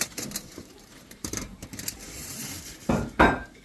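Light clicks and taps of cutlery and dishes against a ceramic platter as food is handled at the table, with a louder clatter a little after three seconds in.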